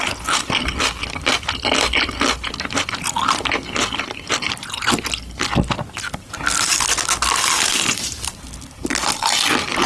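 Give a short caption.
Close-up crunching and chewing of a breaded, deep-fried pork cutlet.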